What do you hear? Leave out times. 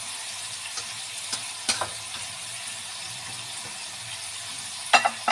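Butterflied marinated chicken with lemongrass stalks sizzling steadily in a wok. Now and then metal tongs clink against the pan.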